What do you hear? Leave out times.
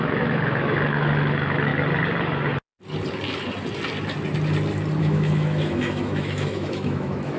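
Roadside street ambience: traffic noise with a steady low engine hum.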